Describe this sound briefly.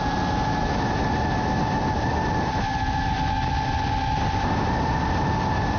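FPV drone's brushless motors whining at a steady high pitch over the rush of propeller wash and wind, the pitch holding nearly level.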